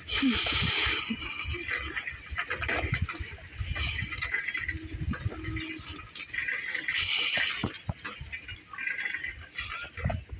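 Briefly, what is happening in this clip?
Insects chirring steadily at a high pitch in a rural outdoor setting, over low rumbling bumps from a camera carried along a path.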